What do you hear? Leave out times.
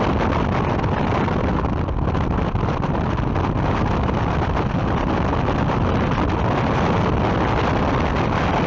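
A car's engine pulling hard at track speed.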